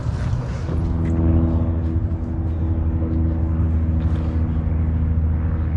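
An engine running steadily with a low hum that comes in about a second in, over a low rumble.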